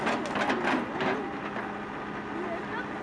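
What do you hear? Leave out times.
John Deere backhoe loader demolishing a wooden house: its engine hums steadily while boards crack and splinter under the bucket.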